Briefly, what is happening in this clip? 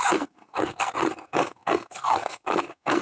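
Crunching of packed crushed ice being bitten off a large lump and chewed, in dense runs of sharp crunches with short pauses between bites.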